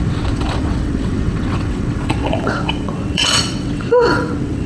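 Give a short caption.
Small clicks as a glass jar of jerk seasoning is handled and its metal lid unscrewed.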